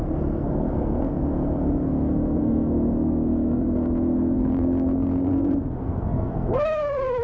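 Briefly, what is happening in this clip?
A 250 cc motorcycle engine runs steadily while the bike is ridden, heard from the rider's helmet mic over low wind noise.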